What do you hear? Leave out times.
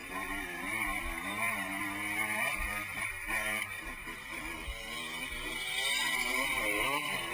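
Dirt bike engine heard from on board, its pitch rising and falling over and over as the rider works the throttle.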